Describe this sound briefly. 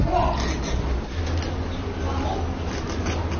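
Hands working the stitched edge of a small leather sheath on a work board: light rubbing and small clicks.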